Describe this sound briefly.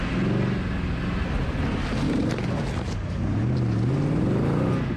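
Off-road competition vehicle's engine revving up and down over and over as it is driven hard across rough ground, heard from on board.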